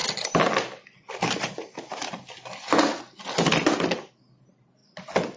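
Rustling and clattering of a Beyblade box and its plastic and metal parts being unpacked onto a table, irregular handling noise for about four seconds, then one short clack.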